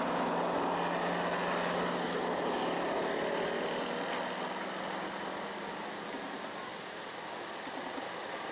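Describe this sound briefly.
JCB JS205 excavator's diesel engine running steadily under working load.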